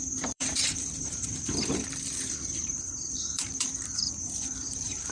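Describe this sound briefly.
Outdoor ambience with a steady high-pitched insect buzz.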